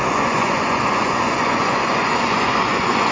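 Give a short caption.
Kerosene pressure stove burner burning steadily, giving an even, unbroken rushing noise.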